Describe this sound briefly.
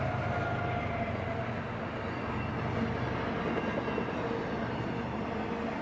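Freight train passing.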